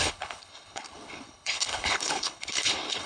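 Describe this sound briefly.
Cream paper toolkit pouch being torn open at its top and handled.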